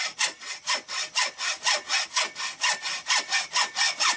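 Hand hacksaw cutting through metal Unistrut strut channel in quick, even back-and-forth strokes. A faint steady ringing note joins the strokes about halfway in.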